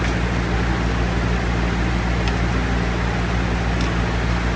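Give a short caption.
A steady low hum with an even background hiss, unchanging in level, with a few faint light ticks.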